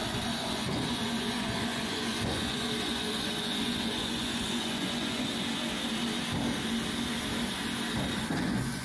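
Standing Baldwin 2-6-6-2 articulated steam locomotive simmering at rest: a steady hiss of steam with a low hum, and a few sharp metallic knocks. The sound drops somewhat near the end.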